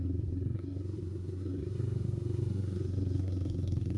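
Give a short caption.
Kawasaki KLX110R's small air-cooled single-cylinder four-stroke running through a Yoshimura full exhaust.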